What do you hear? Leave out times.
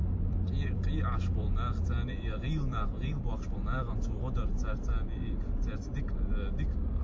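Steady low drone of a car's engine and road noise heard from inside the cabin while driving in traffic, with faint talking over it.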